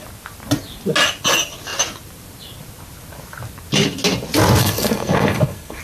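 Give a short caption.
Kitchenware being handled: scattered clinks and knocks.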